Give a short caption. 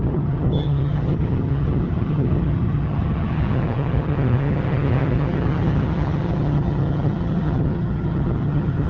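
Steady road and wind rumble of a car driving along a highway in traffic, with other vehicles' horns sounding briefly a few times.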